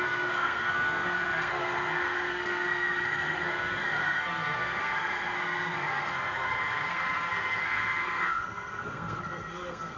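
Mattress tape edge machine running on test: a steady motor whine made of several high tones, which cuts off about eight seconds in.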